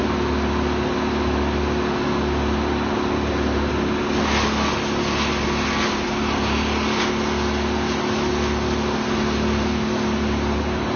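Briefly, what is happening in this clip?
A large engine running steadily at constant speed, the kind of work machinery used in tree removal.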